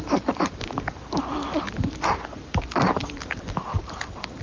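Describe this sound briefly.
Pomeranian gnawing a dog chew: irregular crunches, smacks and mouthing sounds of chewing, with a few louder bites.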